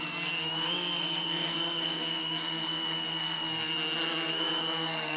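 Quadcopter's electric motors and propellers whining steadily, close to the microphone, the pitch wavering slightly as the motor speed shifts.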